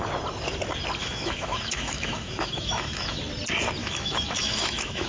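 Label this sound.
eating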